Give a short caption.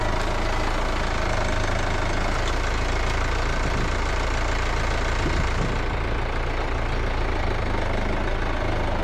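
A New Holland tractor's diesel engine running steadily close by while its front loader lifts and sets a round hay bale.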